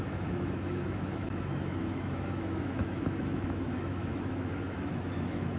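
Steady low mechanical hum of machinery in a test lab, with a constant drone that does not change. This is the sound while a pneumatic test rig holds its load on the armrest.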